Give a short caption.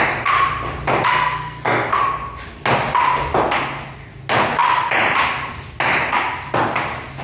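A long table tennis rally.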